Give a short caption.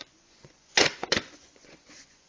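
Plastic VHS cassette and clamshell case being handled.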